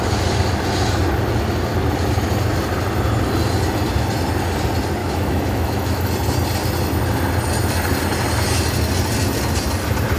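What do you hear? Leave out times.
BNSF domestic intermodal train's cars rolling past, a steady low rumble of wheels on rail.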